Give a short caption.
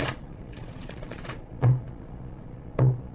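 Tarot cards being handled on a tabletop: a short rustling slide of cards, two sharp knocks against the table.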